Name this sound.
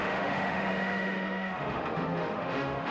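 aircraft engine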